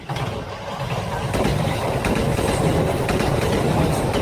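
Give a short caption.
Train running on the rails.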